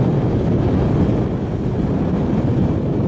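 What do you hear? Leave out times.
Steady rumble of a vehicle driving on a gravel dirt road, heard inside the cabin: engine and tyres on gravel.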